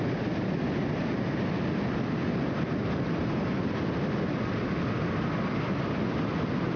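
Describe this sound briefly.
Steady road and tyre noise of a car driving at highway speed on a freeway.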